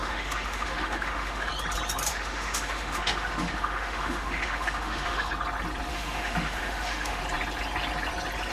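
Spring rolls deep-frying in a pot of hot oil: a steady sizzle with fine crackling as the oil bubbles around them.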